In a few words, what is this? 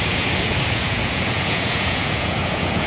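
wind and surf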